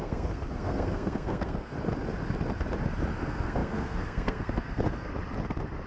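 Wind rushing over the microphone of a camera on a moving bicycle: a steady, heavy low rush of noise.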